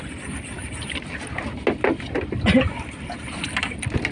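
Steady wash of sea and wind around a small outrigger fishing boat while a hooked fish is played on a bent spinning rod, with two sharp knocks about two seconds in and a few softer knocks near the end.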